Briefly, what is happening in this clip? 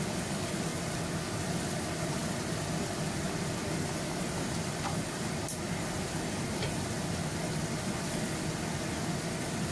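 Steady hiss and low hum of okra cooking undisturbed in a wok over a gas burner.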